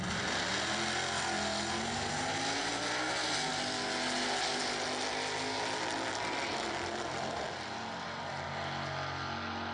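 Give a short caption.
Two drag-racing cars, a 1948 Ford Anglia panel truck and its opponent, idling loudly with a heavy low rumble at the starting line.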